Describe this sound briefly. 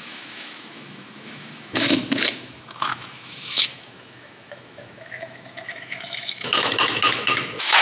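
A metal spoon clinks against a tall drinking glass as a green powder drink is stirred, in quick runs of clinks.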